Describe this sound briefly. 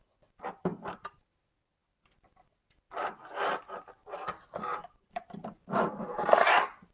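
A metal ECU case being handled on a wooden bench while wiring-harness connectors are pushed into it: scattered sharp clicks and knocks.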